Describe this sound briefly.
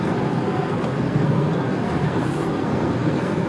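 Steady engine and road noise inside a moving car's cabin.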